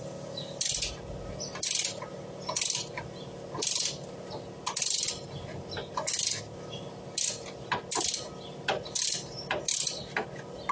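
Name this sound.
ratchet wrench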